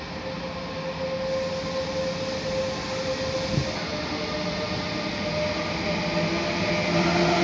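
DB Class 152 electric locomotive hauling a train, approaching along the track. Its steady rumble and hum grow louder as it nears.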